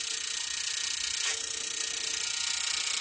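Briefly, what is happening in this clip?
High-voltage electrical discharge powering a plasma tube.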